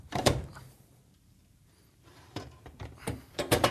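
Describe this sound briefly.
Battery cell cages being set and slid into the battery enclosure: a series of irregular thunks and clunks.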